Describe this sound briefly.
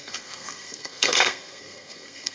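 Sheets of heavy glossy paper being handled with gloved hands: light rustles and small taps against a hard countertop.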